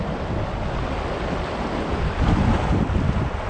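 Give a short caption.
Wind buffeting the microphone in uneven gusts, over the wash of choppy water.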